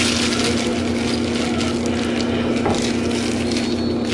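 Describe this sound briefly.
Knife trimming skin and fat off a raw whole chicken on a cutting board: wet, crackly handling sounds with small clicks, over a steady low background hum.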